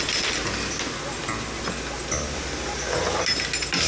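Pizza cutter wheel rolling through rolled-out pie dough on a floured board, cutting strips: faint rolling sounds with light clicks, and a sharper tap just before the end. A steady low hum runs underneath.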